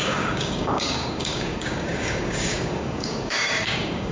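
Close-up eating sounds of two people chewing and sucking meat off chicken pieces: a series of short mouth noises, the loudest about three and a half seconds in.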